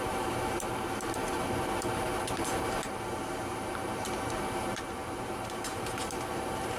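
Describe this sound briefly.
Small plastic clicks and ticks of a precision screwdriver and a wireless mouse's plastic case being handled and screwed together, scattered and irregular.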